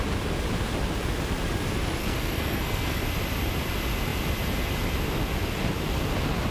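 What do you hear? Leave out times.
Onboard sound of a radio-controlled model jet in flight: a steady rush of wind over the camera.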